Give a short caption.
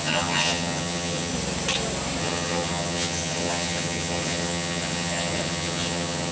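A steady low mechanical hum, with faint background voices and a few light clicks.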